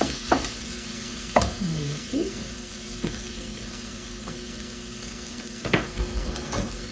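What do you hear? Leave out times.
Onion and garlic sofrito sizzling in oil in a frying pan, stirred with a wooden spoon that knocks against the pan now and then.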